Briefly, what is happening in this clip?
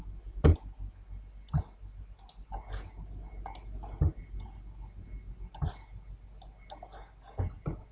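Computer mouse clicking, about a dozen sharp clicks at irregular intervals, over a steady low hum.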